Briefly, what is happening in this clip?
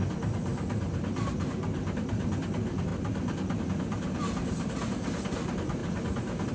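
Steam train running along the track: a steady rumble and rattle of wheels and running gear on the rails.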